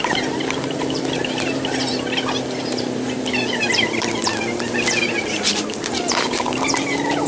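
Small live fish flapping and ticking in a wet cast net and a plastic bucket as they are picked out by hand, making scattered short clicks, over a faint steady low hum with a few faint chirps.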